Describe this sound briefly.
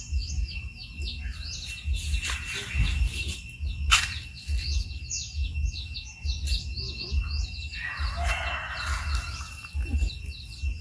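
Small birds chirping and twittering, many short quick calls throughout, over a steady high-pitched tone and a low rumble.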